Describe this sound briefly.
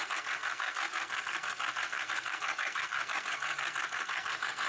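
Plastic LEGO Technic model V-twin engine, turned by an electric motor, clattering rapidly as its pistons and crank run.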